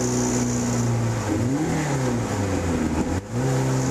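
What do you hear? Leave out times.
Ford Pinto race car's engine heard from inside the cabin, running hard at high, steady revs.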